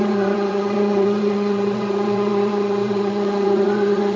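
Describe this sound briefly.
CNC 3040 router's spindle running with a steady whine as the machine V-carves a wood board.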